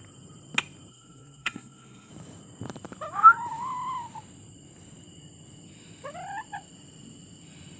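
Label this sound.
parakeet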